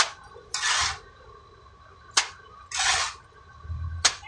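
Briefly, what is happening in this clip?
Steel plastering trowel working cement render on a hawk: three sharp metal clicks and four short, rasping scrapes as the render is scooped and spread.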